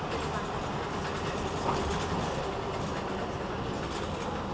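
Steady running noise and rattle of an Essen duo-bus driving through a tunnel and up its ramp on the shared tram and bus track, heard from the front of the vehicle, with a brief louder knock about two seconds in.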